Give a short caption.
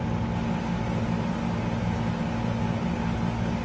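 Steady low machine hum, with three faint clinks of a metal spoon against a glass mixing bowl as thick idli batter is beaten by hand.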